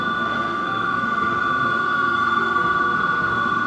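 Station platform departure bell ringing steadily on two high tones, cutting off suddenly near the end.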